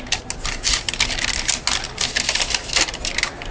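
A sheet of paper being unfolded and handled: a run of small, irregular crinkles and ticks, several a second.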